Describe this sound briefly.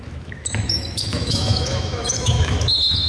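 A basketball dribbled and bouncing on a wooden court in a large, mostly empty arena, with short high sneaker squeaks.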